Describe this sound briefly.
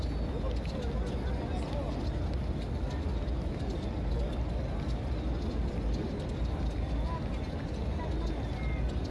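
Murmur of many people talking in the background, no single voice clear, over a steady low rumble.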